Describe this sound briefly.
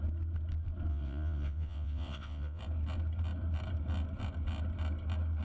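Wind rumbling on a bike-mounted GoPro's microphone as a mountain bike rides fast on asphalt, with a steady hum from the tyres on the road.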